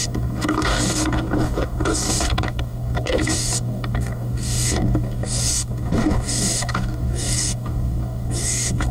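Barn owl nestlings hissing, the raspy snore-like begging call, repeated about once a second. It is faint, over a steady low electrical hum from the nest-box camera.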